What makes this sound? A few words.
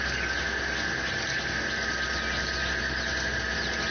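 bird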